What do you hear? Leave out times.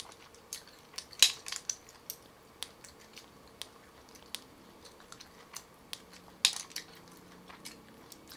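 Close-miked eating of boiled hairy cockles: mouth chewing and biting, with frequent sharp, irregular clicks of the hard shells being pried open and knocking together.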